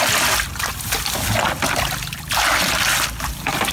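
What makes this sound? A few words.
water pouring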